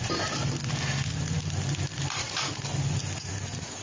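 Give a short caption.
Coconut bara frying in shallow oil on a flat metal tawa, sizzling steadily, with a few short scrapes and taps of a spatula against the pan.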